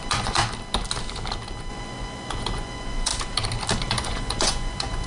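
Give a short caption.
Typing on a computer keyboard.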